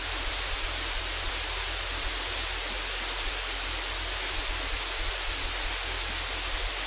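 Loud, steady static hiss with a low hum beneath it, unchanging throughout; no separate sounds from the puppies or the room stand out.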